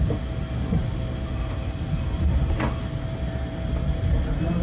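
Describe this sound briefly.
Steady hum of a 285-series sleeper car standing at a platform, heard from inside the compartment, with a faint steady tone over it and a few soft knocks.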